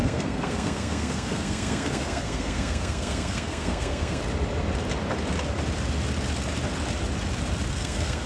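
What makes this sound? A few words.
diesel train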